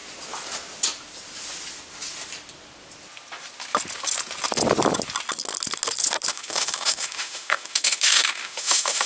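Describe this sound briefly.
Belt grinder running with a steady whine while a small wooden strop piece is ground on its abrasive belt.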